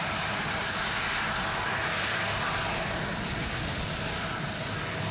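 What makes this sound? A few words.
jet engine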